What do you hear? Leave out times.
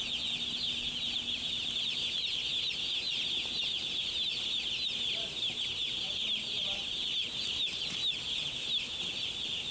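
A dense, unbroken chorus of peeping from thousands of young chicks crowded on a brooding house floor, many short falling chirps overlapping. A faint steady hum lies underneath.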